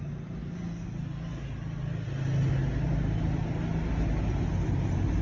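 Low motor rumble with a steady hum, growing louder and stepping up about two seconds in.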